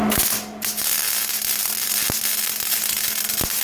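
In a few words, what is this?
welder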